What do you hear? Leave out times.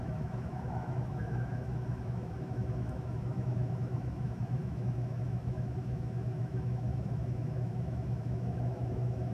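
Steady low background hum, with a few faint ticks scattered through it.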